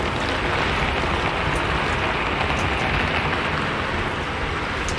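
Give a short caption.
Steady rainfall, with many small sharp taps of drops landing close by.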